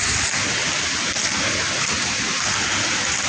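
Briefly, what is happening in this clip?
Footsteps crunching through dry grass and fallen leaves on a creek bank.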